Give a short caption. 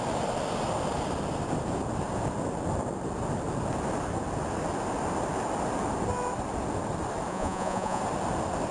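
Storm-driven sea surging and breaking over a rocky shore, a loud, steady rush of surf and churning foam.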